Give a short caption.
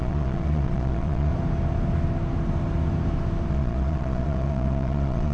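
Scania L94UB bus's rear-mounted five-cylinder diesel and drivetrain running at a steady cruise, heard from inside the saloon.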